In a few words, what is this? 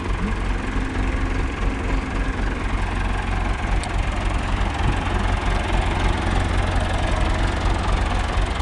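tractor engine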